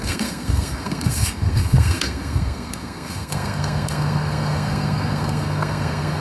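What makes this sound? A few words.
vehicle engine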